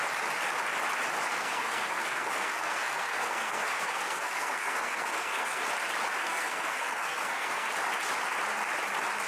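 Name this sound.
applause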